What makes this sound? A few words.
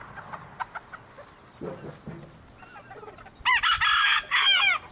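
chicken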